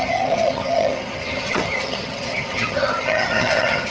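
Birds calling in the background: short low calls near the start and again after about three seconds, with some higher chirps near the end. A single sharp click about a second and three quarters in is the loudest sound.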